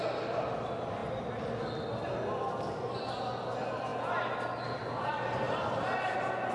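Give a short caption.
Players' voices calling out across a large indoor sports hall, with the thuds of a soccer ball being kicked on artificial turf, all echoing in the hall over a steady low hum.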